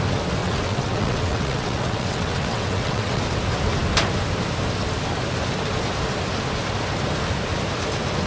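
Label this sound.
thunderstorm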